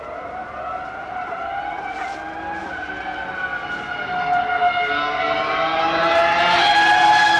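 Ferrari Formula One car's V10 engine at high revs, approaching and growing steadily louder. Its high-pitched note rises and dips with the throttle, and it is loudest as the car passes near the end.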